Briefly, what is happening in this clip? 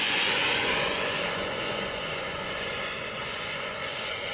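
Radio-controlled ViperJet model's small gas turbine whining steadily in flight.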